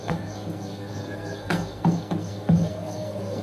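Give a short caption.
Wooden rolling pin working chapati dough on a wooden board, with a few sharp knocks.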